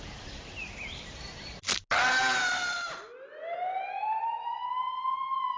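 A sharp click and a short loud noisy burst with falling tones, then a single siren wail that rises slowly and starts to fall near the end.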